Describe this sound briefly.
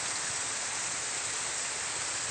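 Heavy rain falling steadily, a dense, even hiss.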